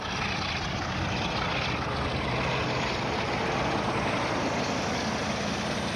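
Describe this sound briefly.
Diesel trains passing close by: engine running under power together with the noise of the wheels on the rails.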